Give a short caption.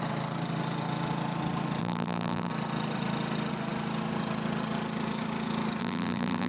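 Two-stage snowblower's small gasoline engine running steadily under load as its auger and impeller chew through a deep snow drift and throw the snow out of the chute.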